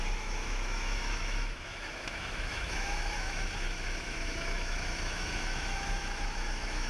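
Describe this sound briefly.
Go-kart engine heard from onboard at racing speed, its pitch rising and falling as the kart accelerates and lifts off for corners.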